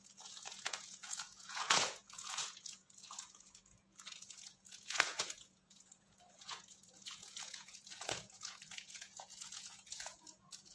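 Brown wrapping paper being pulled open and crumpled by hand, an irregular crinkling and tearing, with two louder crackles about two and five seconds in.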